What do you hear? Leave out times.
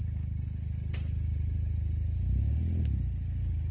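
Chevrolet HHR SS's turbocharged 2.0-litre four-cylinder, running through a muffler-delete exhaust.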